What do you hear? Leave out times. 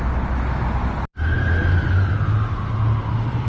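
City road traffic: vehicles running and passing with a steady low engine rumble and tyre noise.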